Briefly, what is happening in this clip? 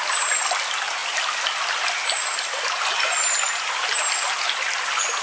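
Running water: a steady trickling stream.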